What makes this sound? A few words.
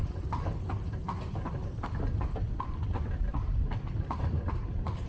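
horse hooves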